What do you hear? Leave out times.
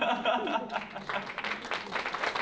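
Audience applauding.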